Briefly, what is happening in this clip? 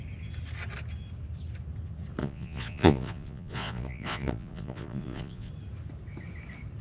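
Hand ratchet clicking in short runs as bolts are backed out of a car's plastic wheel-well liner, with a few sharp knocks between runs.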